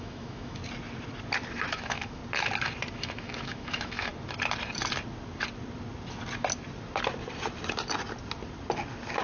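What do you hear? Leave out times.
Handling of a wooden fishing lure with metal treble hooks and its small cardboard box.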